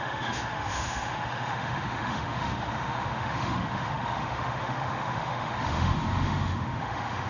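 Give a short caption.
Diesel engine of a Pierce fire ladder truck running steadily.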